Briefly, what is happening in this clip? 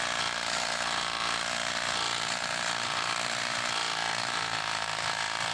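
Milwaukee M18 Fuel half-inch compact impact wrench hammering continuously as it drives a 5/8-inch by 8-inch lag bolt into wood. The impacts run as a fast, even rattle at a steady level, with no pause.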